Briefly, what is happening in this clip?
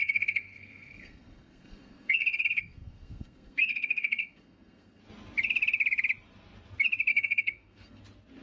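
Female yellow-vented bulbul (trucukan) calling for a male.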